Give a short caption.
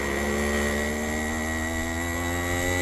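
Motorcycle engine revved hard in four sharp blips.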